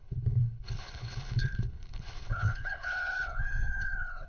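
A rooster crows once, about two and a half seconds in: a few short rising notes, then a long held note that drops away at the end.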